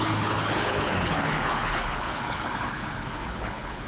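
A motor vehicle going by, its engine hum and road noise fading away over the first couple of seconds.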